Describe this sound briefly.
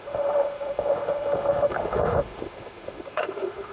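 Muffled underwater sounds of a diver moving with a speargun, heard through the submerged camera.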